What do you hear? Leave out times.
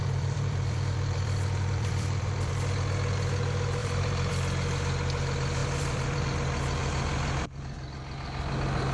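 Diesel engines of a combine harvester and a John Deere 4055 tractor running steadily at work during corn harvest, a deep, even engine hum.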